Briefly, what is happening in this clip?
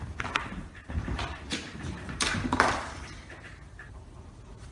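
Pet lop rabbit scampering on a rug and wooden floor.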